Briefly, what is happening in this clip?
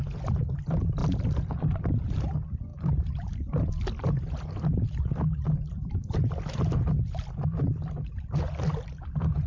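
Wind buffeting the microphone with a steady low rumble, while choppy sea water slaps and splashes irregularly against the nose of a moving stand-up paddle board.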